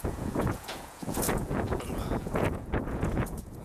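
Wind buffeting the microphone in uneven gusts, with footsteps through rough, dry grass.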